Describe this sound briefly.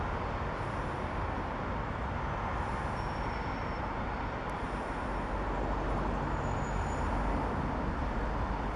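Steady traffic noise from a busy multi-lane motorway, with cars and lorries passing.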